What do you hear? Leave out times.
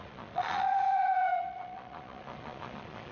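A heavy vintage lorry's engine running as it drives by, its pitch rising and falling with the revs.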